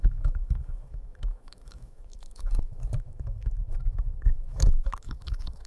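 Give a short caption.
Boston Terrier puppy chewing and gnawing on a corded black plastic object: a dense run of clicks and crunches over a dull low rumble.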